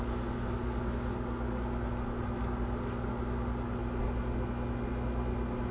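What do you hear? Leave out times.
Steady hum of running workbench equipment.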